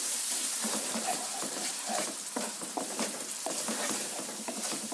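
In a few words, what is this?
frying paste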